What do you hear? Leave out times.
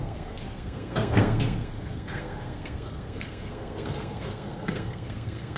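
Scattered footsteps and knocks of someone walking on concrete, with handling noise on the phone recording them.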